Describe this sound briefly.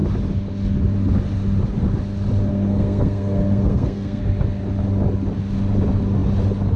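Outboard motor of a Bass Tracker aluminium bass boat running steadily at cruising speed, a constant low hum, with wind buffeting the microphone and the wake rushing past.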